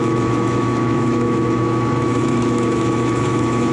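Drill press motor running at a steady speed, a loud even hum made of several steady tones, as a small bit drills a hole through the plastic fin of a crossbow bolt.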